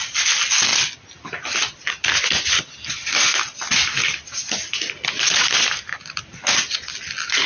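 Face-mask sachets and their packaging crinkling and rustling as they are handled, in irregular bursts.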